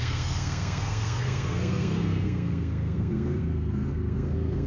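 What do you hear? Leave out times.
Small-block Chevy 305 V8 in a 1989 Chevrolet CK1500 pickup, revved up and down repeatedly at the exhaust while diesel is drawn into its intake through a hose, burning it off as thick white smoke.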